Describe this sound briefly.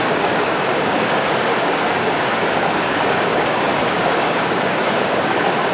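Shallow river running over the stones of a ford: a steady rushing of water.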